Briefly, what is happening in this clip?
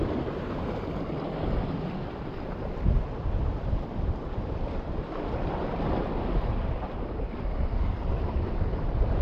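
Sea waves washing against shore rocks, with wind buffeting the microphone in a steady low rumble.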